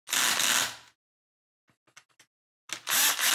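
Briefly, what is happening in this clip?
Cordless Bosch drill/driver driving small screws into a plastic RC car chassis in two short runs.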